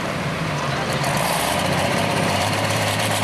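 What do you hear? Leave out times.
Pro Stock pulling tractor's turbocharged diesel engine running hard at full throttle under the load of the sled, steady and loud.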